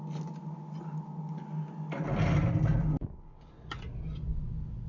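Rustling and scraping in a wood stove's firebox as a paper-bag-wrapped fish is worked over on the hot coals with tongs, louder about two seconds in, then a single sharp click near four seconds.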